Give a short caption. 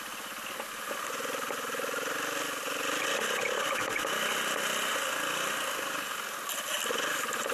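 A small vehicle's engine runs as it is driven over a snowy trail.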